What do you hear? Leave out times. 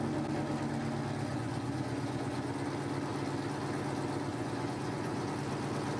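Chevrolet Camaro SS 1LE's 6.2 L LT1 V8 idling steadily just after a cold start, breathing through long-tube headers, a catless mid-pipe, an X-pipe and AWE Track axle-back exhaust.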